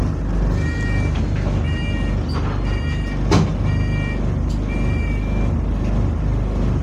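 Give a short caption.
Single-deck bus's diesel engine idling with a rattle, heard from inside the saloon while standing at a stop.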